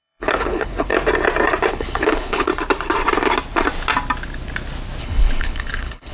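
Quick irregular clicks and taps of small hard plastic toy figurines being picked up and handled, knocking against each other and the wooden board, busy for about four seconds and then thinning out.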